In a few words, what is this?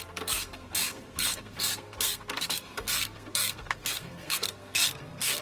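ratchet wrench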